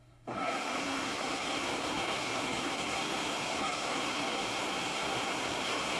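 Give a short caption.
A few light clicks as the lid of a Ninja food processor is handled.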